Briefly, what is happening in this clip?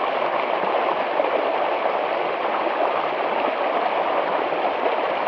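Small creek running steadily over rocks, an even rushing and gurgling of water with no change in strength.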